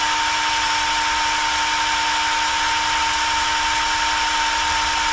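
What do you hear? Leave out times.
Electric drill running steadily as it bores out a stud in an excavator's exhaust manifold flange, the bit lubricated with spray.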